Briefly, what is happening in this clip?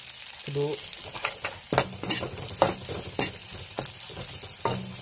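Sliced onions and spices sizzling as they fry in hot oil, stirred with a metal spatula that scrapes and clicks against the pan again and again.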